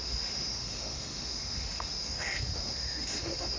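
Steady high-pitched insect buzzing, a chorus of insects such as cicadas, over a low rumble.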